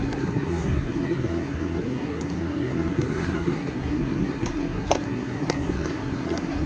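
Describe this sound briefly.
Thick cream cheese, spinach and artichoke filling being stirred in a glass bowl: soft squishing, with a few sharp light clicks. A steady low hum runs underneath.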